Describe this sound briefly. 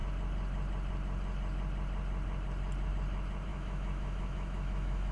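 Pickup truck engine idling steadily, heard from inside the cab.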